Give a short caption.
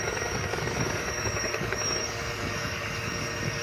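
Electric hand mixer running steadily, a continuous motor whine as its twin beaters whip a chocolate mousse mixture in a glass bowl.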